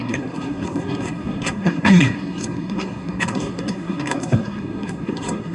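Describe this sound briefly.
Close-up chewing and biting of fried chicken wings: wet mouth clicks and smacks throughout.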